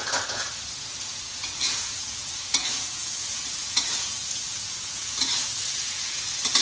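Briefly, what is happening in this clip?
Fried tofu pieces being stirred through sizzling sambal chili paste in a wok with a metal spatula: a steady sizzle.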